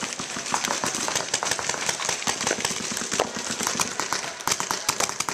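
Rapid paintball marker fire: many sharp shots in quick succession, coming thickest near the end.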